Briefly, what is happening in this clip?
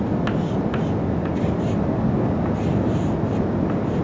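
Chalk scratching on a chalkboard in short strokes, with a few sharp taps, as a diagram is drawn, over a steady low room hum.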